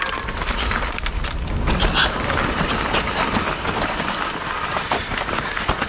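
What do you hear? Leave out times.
Mountain bike being ridden fast down a rough trail: wind buffets the microphone in a steady low rumble while tyres over rocks and roots and the bike's rattling parts give a constant scatter of clicks and knocks.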